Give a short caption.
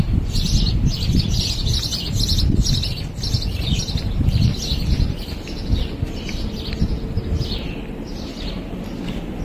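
Small birds chirping.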